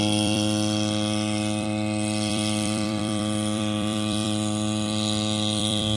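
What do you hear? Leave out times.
Hybrid agricultural spraying drone in flight: its fuel-powered generator engine and propellers give a steady hum with a whirring hiss over it, and the sound gets gradually quieter as the drone moves farther off.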